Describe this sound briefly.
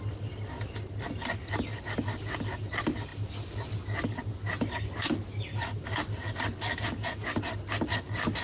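Pangas catfish being cut on a bonti, an upright fixed blade: the fish pieces are pushed and drawn against the blade, making repeated irregular scraping and sharp clicking sounds. A steady low hum runs underneath.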